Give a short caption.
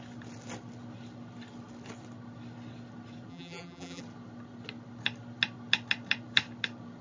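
Kitchen knife chopping small onions on a wooden cutting board.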